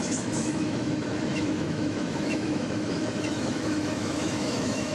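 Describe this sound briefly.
Double-stack container well cars of a freight train rolling past, with a steady loud rumble and clatter of steel wheels on the rails.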